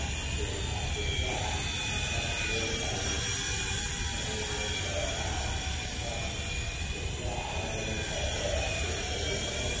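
Nine Eagles Bravo SX micro RC helicopter in flight: the steady high-pitched whine of its small electric motor and rotor, wavering a little in pitch as the throttle changes.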